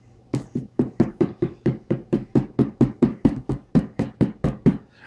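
Rapid, even knocking or tapping on a hard surface, about five strokes a second, starting about half a second in and stopping near the end.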